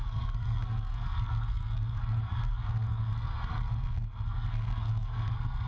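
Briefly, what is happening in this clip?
Steady wind rumble on a handlebar-mounted camera's microphone as a road bike rolls along, with tyre noise on asphalt and a few brief knocks from bumps in the road.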